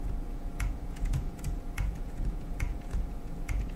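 Computer mouse clicking: about eight short, sharp clicks at an uneven pace, over a faint steady hum.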